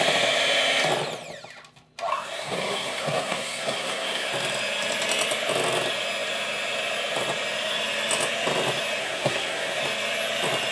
Sound effects > Objects / House appliances
A hand mixer recorded on a phone.